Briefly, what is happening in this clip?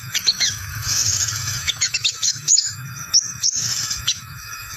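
Olive-backed sunbird (sogon) giving a fast, continuous high twittering chatter, the 'ngriwik' call that sounds like a tangled cassette and is played as a lure to get other sunbirds to answer.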